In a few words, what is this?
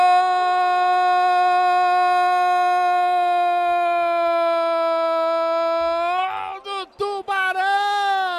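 commentator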